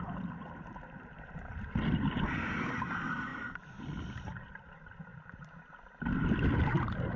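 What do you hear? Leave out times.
Scuba diver breathing underwater through a regulator.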